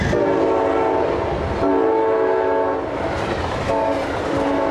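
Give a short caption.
Amtrak train 572's air horn sounding a series of blasts as it approaches and runs through the station.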